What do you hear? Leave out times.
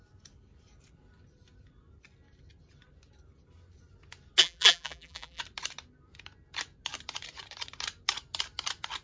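Handwork on tulsi twigs with a small tool.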